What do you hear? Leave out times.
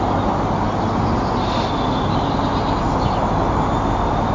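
Class 66 diesel-electric locomotive approaching under power, its two-stroke EMD V12 engine giving a steady low rumble.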